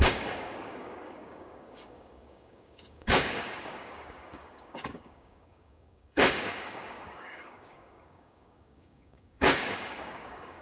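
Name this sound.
carbine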